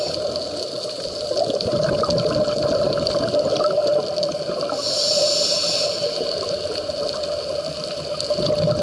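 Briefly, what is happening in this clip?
Scuba diver breathing through a regulator underwater: a short hiss on each inhalation alternating with a rumbling gush of exhaled bubbles, about four breaths, over a steady drone.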